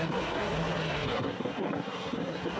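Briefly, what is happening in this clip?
Air Canada Rouge Airbus A321-200's two CFM International jet engines running at takeoff power as the airliner rolls down the runway and lifts off.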